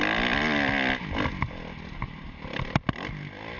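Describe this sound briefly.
Honda CRF250 dirt bike's single-cylinder four-stroke engine revving hard, its pitch rising and falling several times as the rider accelerates and shifts on the track. Frequent knocks and clatter run through it from the bike over the rough ground.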